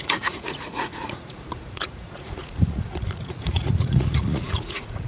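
Knife and fork clicking lightly against a camping pan while cutting a pork steak, then close-up chewing from about two and a half seconds in.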